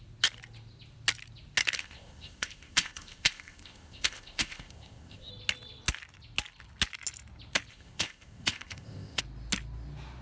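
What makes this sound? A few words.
hammer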